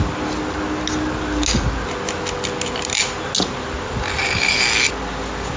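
Small hard metal parts being handled: scattered clicks, then two sharp ringing clinks a little after halfway, followed by a brief rasping whir.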